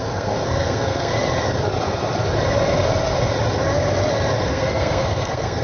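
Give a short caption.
Kyosho Blizzard SR radio-controlled snowcat driving through snow, heard from a camera mounted on the model. Its electric motor and gearbox give a whine that rises and falls in pitch with the throttle, over a steady low rumble.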